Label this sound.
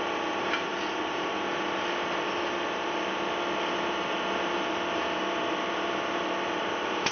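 hydraulic press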